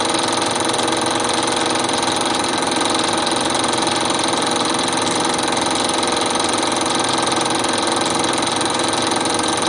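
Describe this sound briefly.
Film projector running: a steady mechanical whirr and clatter that does not change.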